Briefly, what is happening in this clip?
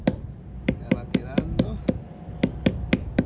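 Hammer striking lead sinkers on a fishing net's rope, laid on a flat stone.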